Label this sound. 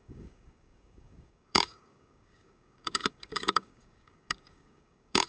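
air rifle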